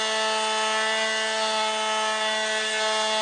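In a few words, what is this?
oscillating multi-tool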